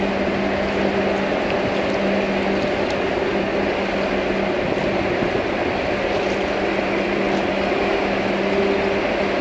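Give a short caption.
Steady hum and rumble of a passing Ever Golden-class container ship, with a low droning tone that fades in and out.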